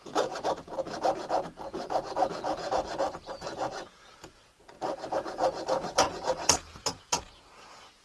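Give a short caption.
A steel rod being filed by hand with a Leatherman multi-tool's file.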